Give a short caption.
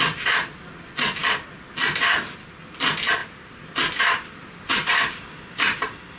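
Kitchen knife chopping fresh coriander on a wooden cutting board.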